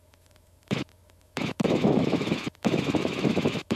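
Aircraft radio heard through a helicopter headset intercom: a short squelch burst about a second in, then from about a second and a half a loud, static-filled transmission in two stretches with clicks, over the steady low hum of the Robinson R22 helicopter.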